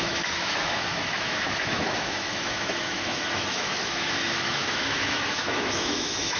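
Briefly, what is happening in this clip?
Woodworking panel line with a Biesse RBO through-feed drilling machine running.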